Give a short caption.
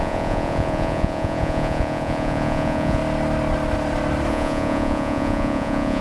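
Maserati Quattroporte Sport GTS's 4.7-litre V8 and its stock active exhaust running at speed.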